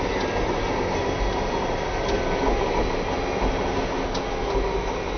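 Cat large track-type dozer running steadily under load as its blade cuts and loads dirt, a continuous engine-and-machinery rumble.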